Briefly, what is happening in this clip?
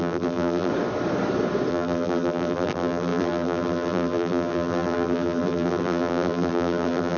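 Aquarium filter pumps running steadily: a constant noisy hum of motor and moving water, with a few faint steady whining tones over it.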